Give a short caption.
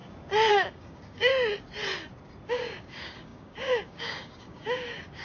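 A young woman's short, gasping vocal cries, about a dozen in a row, each a brief rise and fall in pitch, with breathy gasps between them and slowly getting fainter as she catches her breath after screaming.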